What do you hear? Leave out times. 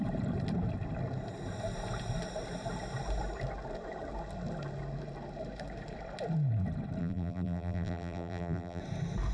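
Scuba regulator breathing heard underwater: a hiss on each inhale and a rush of exhaled bubbles, about three breaths in all.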